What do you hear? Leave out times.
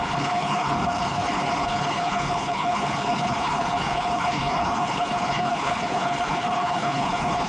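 Steady whir of a running fan, with a constant mid-pitched whine over a low hum.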